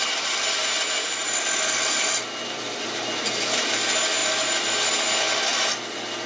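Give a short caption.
Rockwell woodworking bandsaw running with a steady motor hum and cutting a small piece of thin plywood, louder while the blade is in the wood.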